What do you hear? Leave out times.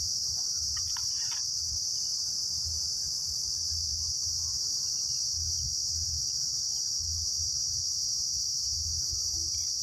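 Steady, high-pitched chorus of crickets with a low rumble underneath and a few faint clicks.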